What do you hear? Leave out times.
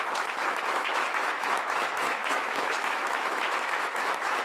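A crowd of people clapping in sustained applause, a dense, even patter of many hands that keeps going without a break.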